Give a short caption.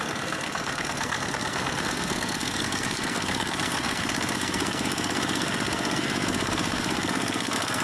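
A tractor engine running steadily under load. Its note changes abruptly several times as the revs or the load shift.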